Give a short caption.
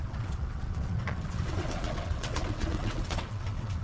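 Domestic pigeons cooing, in two bouts.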